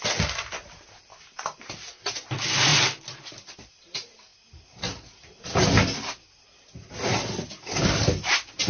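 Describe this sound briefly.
Irregular bursts of rustling and knocking as plastic bags and plastic crates are shifted about in a cluttered storeroom, with quiet gaps in between.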